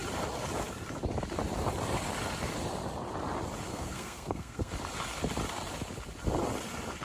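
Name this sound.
wind noise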